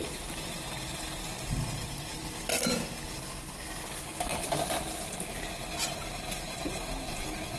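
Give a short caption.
Water boiling in a stainless-steel idli steamer pot, a steady hiss.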